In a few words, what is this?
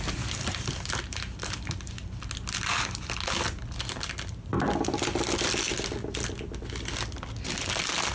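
plastic bag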